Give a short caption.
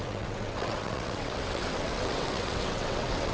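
Breaking surf and gusts of wind buffeting the microphone, swelling louder several times, with the low hum of boat outboard engines running through rough water underneath.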